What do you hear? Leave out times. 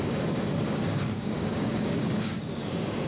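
Steady machine-shop noise from CNC milling machines running on the floor, with a thin high whine held throughout and a few short knocks from parts and tools being handled.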